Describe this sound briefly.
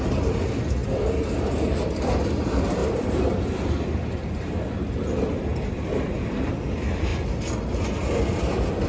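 Freight train of flatcars loaded with garbage containers rolling past: a steady rumble of steel wheels on rail.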